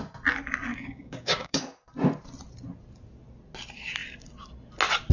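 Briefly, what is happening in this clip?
A pull-tab can of coconut milk is opened, with the ring lifted and the metal lid torn back.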